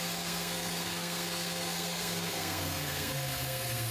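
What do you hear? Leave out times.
Fadal VMC4020HT vertical machining center's spindle running, its whine stepping up in pitch as the spindle speed is raised to nearly 10,000 rpm, holding steady.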